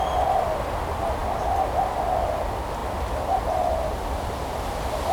Lieyu Township, Kinmen County - In the woods
In the woods, the wind, Birds singing
Zoom H2n MS +XY